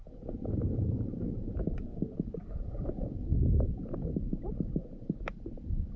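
Muffled underwater sound picked up by a camera in its waterproof housing while a diver swims along the bottom: a low rumble of water moving against the housing, with scattered clicks and ticks and a louder surge about three and a half seconds in.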